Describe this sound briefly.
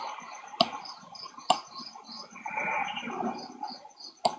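Computer mouse button clicks, five faint sharp clicks at irregular intervals over otherwise near silence.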